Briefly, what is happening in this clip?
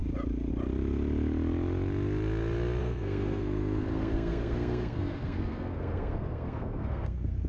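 Dual-sport motorcycle engine running under way.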